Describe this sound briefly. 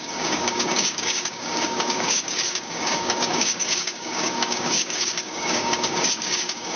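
Duplo 1060 twin-tower paper collator system running in block mode, feeding sheets with a steady dense clatter of rapid clicks and rattles.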